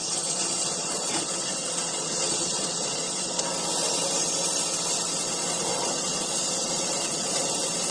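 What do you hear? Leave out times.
Thin beef steaks frying in hot olive oil in a frying pan: a steady sizzle.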